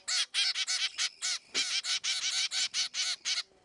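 Zebra finch chicks giving rapid, high begging calls, about five a second with a short break near the end, while being hand-fed: the calls of hungry nestlings asking for food.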